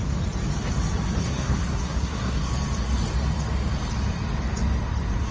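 Steady low rumble with the faint, even whine of a WPL C34 RC crawler's small electric motor and gearbox as it crawls over pine straw.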